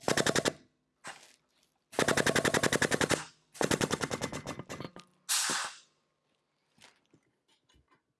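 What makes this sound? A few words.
air hydraulic jack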